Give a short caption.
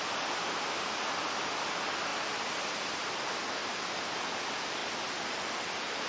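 Steady, even rush of falling water from a waterfall, unbroken throughout.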